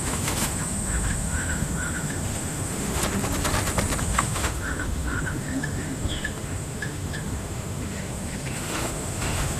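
Dry savannah ambience: a steady high hiss with many short, high chirping calls scattered through it, and a few soft scratches and clicks of dirt as dwarf mongooses dig into a termite mound.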